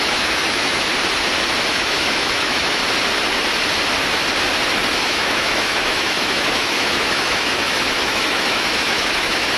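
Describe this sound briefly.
CNC plasma cutter's torch cutting metal: a loud, steady hiss of the plasma arc and air jet.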